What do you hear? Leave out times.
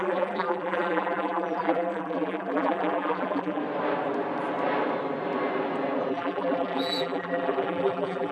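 Airplane flying over.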